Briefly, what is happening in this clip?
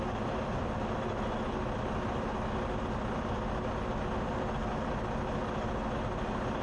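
2012 Freightliner Cascadia semi tractor's diesel engine running steadily and loud, close up, as the truck creeps along.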